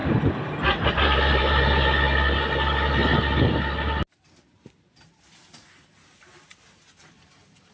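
Isuzu truck's diesel engine running with road noise as the truck drives along. About four seconds in, the sound cuts off suddenly to a quiet background with a few faint clicks.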